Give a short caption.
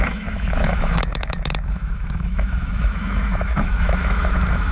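Mountain bike rolling fast down a dirt and gravel flow trail, heard from a seatpost-mounted action camera: continuous rumble and rattle of the tyres and bike over the ground, with wind on the microphone.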